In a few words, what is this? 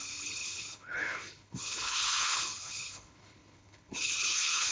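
blowing through straw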